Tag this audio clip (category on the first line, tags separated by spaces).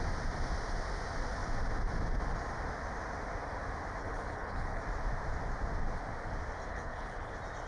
Soundscapes > Nature
soundscape nature field-recording phenological-recording